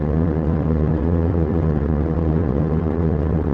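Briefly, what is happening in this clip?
Steady jet engine and airflow drone inside the cabin of an Airbus A319 in flight, a deep, unchanging roar.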